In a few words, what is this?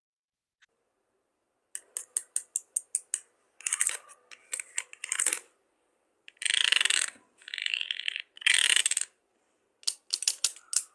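sound collage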